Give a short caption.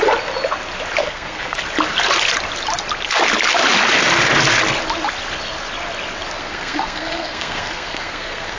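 A camping pot dipped into a shallow river and filled with water. There are a few small splashes and knocks.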